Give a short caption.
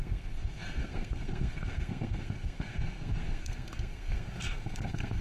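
Mountain bike ridden over a dirt trail: a steady low rumble of tyres and wind on the microphone, with scattered clicks and rattles from the bike as it rolls over bumps.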